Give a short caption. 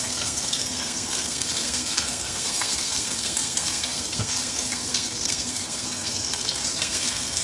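Salmon fillet searing skin side down in olive oil in a frying pan: a steady sizzle with fine crackling, over a faint low hum.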